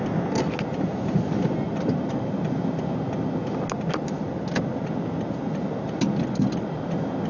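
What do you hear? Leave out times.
Car cabin noise while driving: steady engine and road noise with a few sharp clicks and knocks.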